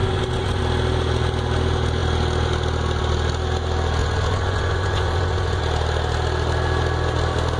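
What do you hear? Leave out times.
Farm tractor's diesel engine running steadily, a deep, even hum.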